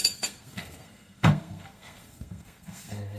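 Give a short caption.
Clanks and knocks from a sheet-metal furnace blower housing and its motor being handled and set down on the floor, with smaller metal parts clinking in between.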